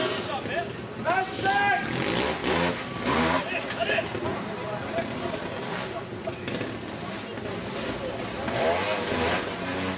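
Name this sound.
motorcycle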